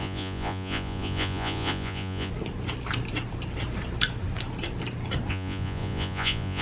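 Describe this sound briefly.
Chewing a crispy fried birria taco: quiet, irregular small crunches and wet mouth clicks.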